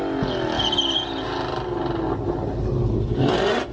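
Car engine and exhaust revving, the engine note falling steadily over the first two seconds as the throttle eases off, then a short louder burst about three and a half seconds in.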